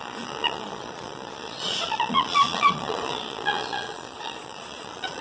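A series of short, high animal chirps and squeaks, clustered about one and a half to two and a half seconds in and again near the end.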